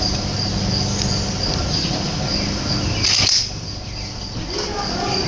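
Crickets chirping in a steady, high, even drone. About two thirds of the way through, a quick clatter of sharp metallic clicks as the Gamo break-barrel air rifle's barrel is broken open to cock it.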